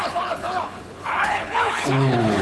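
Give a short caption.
Raised, shouting voices in an arena hall, with sharp thuds of gloved kickboxing strikes landing now and then.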